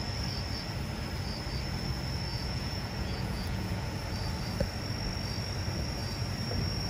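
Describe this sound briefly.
Outdoor insects singing.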